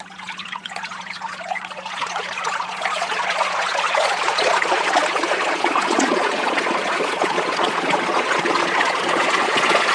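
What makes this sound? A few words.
running water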